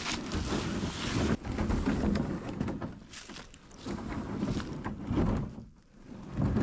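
Canoe hull scraping and grinding over rocks and dry leaves as it is pushed along the ground, in several irregular shoves with short pauses.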